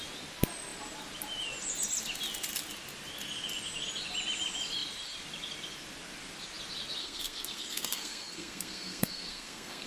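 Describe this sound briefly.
Birds chirping and trilling throughout, over sharp little clicks and taps of metal binder clips and paper clips handled in a clear plastic case.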